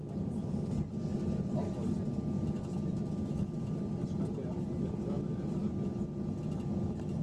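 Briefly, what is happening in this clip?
Cabin noise of an Airbus A320-232 taxiing, its IAE V2500 engines near idle.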